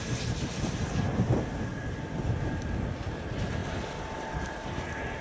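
Boeing 777 airliner's jet engines during the landing rollout just after touchdown: a steady deep rumble with a thin high whine over it, a second, lower whine joining about three and a half seconds in.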